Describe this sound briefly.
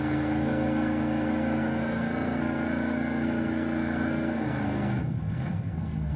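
Muscle-car engines running at the drag-strip starting line: held at steady raised revs.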